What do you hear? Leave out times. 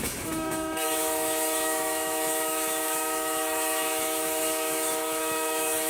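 Air horn of the Alco RS-1 locomotive No. 405 hauling the train, giving two long blasts of several notes at once.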